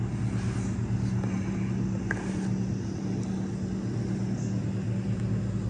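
A steady low mechanical hum, with a faint click about two seconds in.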